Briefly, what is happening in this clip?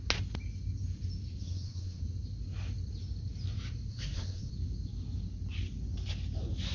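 Forest ambience: a steady high insect drone over a low rumble of wind on the microphone, with scattered sharp clicks and a few faint high calls.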